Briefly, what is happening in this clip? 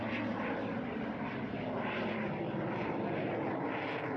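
Jet Waco taperwing biplane's engine running hard overhead.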